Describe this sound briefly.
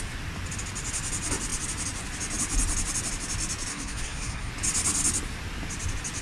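Felt-tip marker scribbling back and forth on paper as a shape is coloured in, a faint rapid scratching that stops briefly several times when the pen is lifted.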